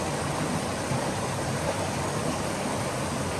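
A small waterfall and river rushing steadily, an even wash of water noise.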